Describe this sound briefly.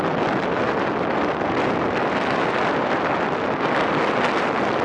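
Wind buffeting the microphone: a loud, steady rushing noise with no let-up.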